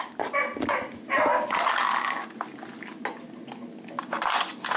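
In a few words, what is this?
dog sniffing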